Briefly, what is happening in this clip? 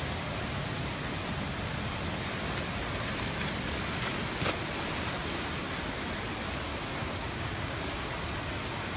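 Loud, steady rushing of a flooded river torrent, the Tanaro over its banks and pouring through the streets.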